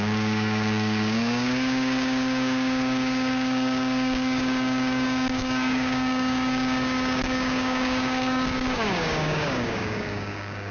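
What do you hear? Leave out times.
RC paramotor's propeller motor running in flight.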